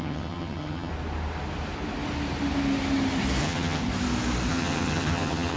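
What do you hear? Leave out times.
NYC subway train (F line) approaching an elevated station.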